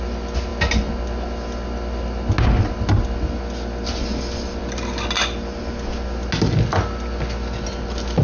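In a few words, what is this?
clicks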